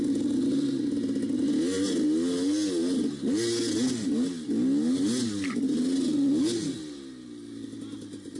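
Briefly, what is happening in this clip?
Dirt bike engine revving up and down in repeated bursts.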